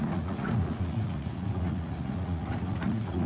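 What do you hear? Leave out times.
Caterpillar 320D hydraulic excavator's diesel engine running steadily as the machine travels on its crawler tracks over gravel, with scattered clanks and crunches from the track links and stones.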